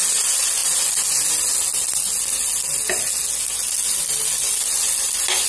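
Semolina-and-flour chila batter sizzling in hot oil as it is spooned onto a nonstick dosa tawa. A steady hiss starts as the batter hits the pan and slowly eases, with a few sharp clicks, the loudest near the end.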